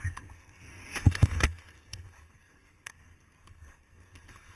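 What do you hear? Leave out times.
Skis running over packed snow with wind rushing over the camera microphone.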